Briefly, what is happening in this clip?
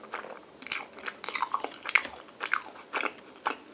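Close-miked chewing and biting of soft white bread spread with Nutella and vanilla ice cream: many short, irregular wet mouth clicks.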